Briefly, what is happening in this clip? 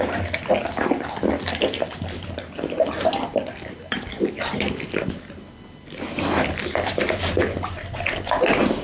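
Pit bull chewing and swallowing boiled loach close to the microphone: irregular wet smacking and chomping, coming in bursts with short pauses.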